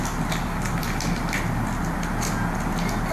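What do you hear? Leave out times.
Foil and paper chocolate candy wrappers crinkling in a child's fingers as the candies are unwrapped: irregular light crackles over a steady low hum.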